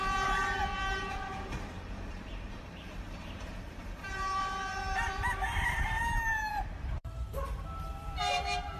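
Philippine National Railways train horn sounding two long blasts of about two to three seconds each, a few seconds apart, as the train pulls away, over a low rumble. A rooster crows over the blasts, and after a cut near the end a short horn-like note sounds.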